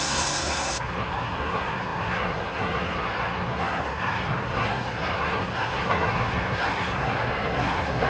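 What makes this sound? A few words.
steam train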